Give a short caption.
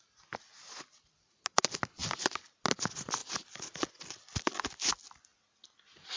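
Handling noise from the recording phone as it is picked up and moved: an irregular string of knocks, clicks and rustles.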